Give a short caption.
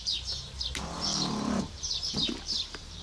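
Small birds chirping continuously in rapid, high chirps.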